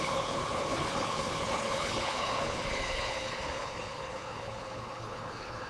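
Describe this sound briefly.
E655 series 'Nagomi' train passing through the station at speed without stopping.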